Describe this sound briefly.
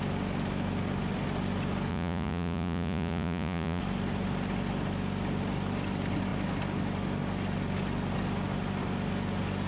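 John Deere 420 garden tractor's air-cooled two-cylinder Onan engine running steadily as the tractor drives and pushes snow with its front blade.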